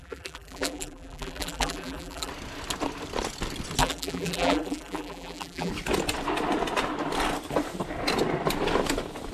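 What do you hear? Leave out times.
Mountain bike riding fast down a dirt singletrack trail: tyres rolling over dirt and roots, with the chain and frame rattling and knocking over bumps.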